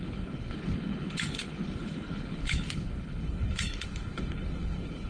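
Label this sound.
clicks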